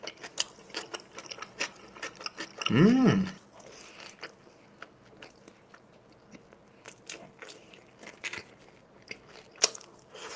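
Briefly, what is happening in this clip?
A person chewing mouthfuls of cheese pizza close to the microphone, with wet clicks and smacks throughout.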